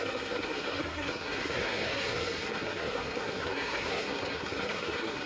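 Bench drill press running steadily, its electric motor and spindle giving a constant mechanical hum.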